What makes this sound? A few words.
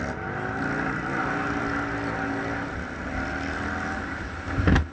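motorcycle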